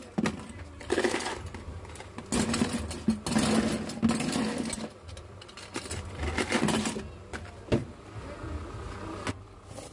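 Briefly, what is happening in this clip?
Clear plastic cups handled close to the microphone, crinkling and rattling in irregular bursts with a few sharp clicks, over a steady low hum.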